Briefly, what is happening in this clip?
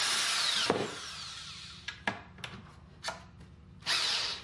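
Cordless drill driving a screw into a wooden board.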